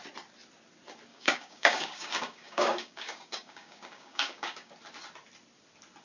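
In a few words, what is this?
packaging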